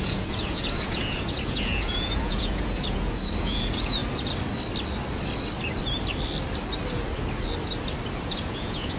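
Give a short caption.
Songbirds singing all around a wetland: a continuous jumble of high chirps, warbled phrases and quick trills, over a steady low background hiss.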